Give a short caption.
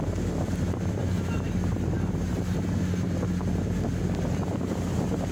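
A ferry's engines drone steadily in a low hum, while strong wind buffets the microphone and the sea washes against the hull.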